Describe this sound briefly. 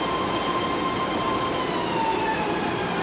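BART train pulling into a station platform: steady rolling rail noise under a high whine.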